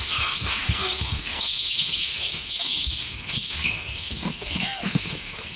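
Rhesus macaques feeding, giving a few short calls that rise and fall in pitch, about a second in and again near the end, over a high chirring that pulses about twice a second.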